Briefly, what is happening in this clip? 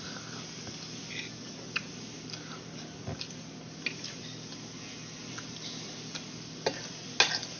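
A fork clinking and scraping on a plate while eating eggs: scattered short, sharp clicks over a steady low hum.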